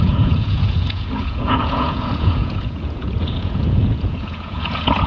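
Wind buffeting the camera microphone beside a capsized Hobie 16 catamaran, a steady low rumble with some water splashing against the hull. One sharp knock comes about four and a half seconds in.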